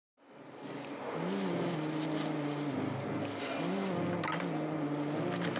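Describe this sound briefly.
Café counter sounds: a steady low hum that rises and falls in pitch in slow swells, with a few sharp clicks and rustles as a bunch of fresh greens is handled in plastic gloves.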